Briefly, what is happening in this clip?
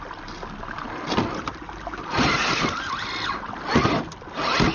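Axial SCX10 III RC rock crawler's brushless motor and geared drivetrain whining in short on-off throttle bursts, some rising in pitch, as it crawls through shallow water over rock, with water splashing around the tyres.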